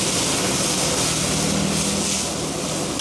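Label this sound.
wok frying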